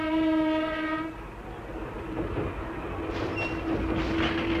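Train horn sounding one long steady note that fades out about a second in, followed by the low rumble of a train running, with a few scattered clicks.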